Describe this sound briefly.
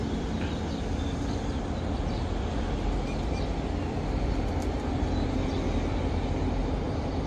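Low, steady rumble of a distant Alsthom diesel-electric locomotive, growing slowly louder as it approaches.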